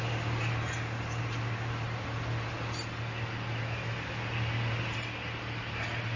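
A steady low mechanical hum over an even hiss, with a few faint light ticks scattered through it.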